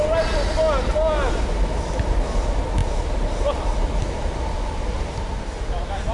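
Footballers shouting to each other across the pitch: a few drawn-out calls in the first second and a half, a fainter one near the middle. A steady low rumble runs underneath.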